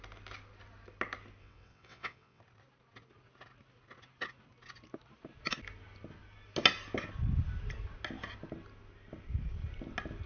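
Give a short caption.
Metal spoon stirring and scooping through soupy stew in a bowl.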